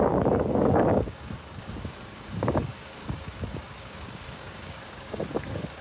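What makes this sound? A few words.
car boot lid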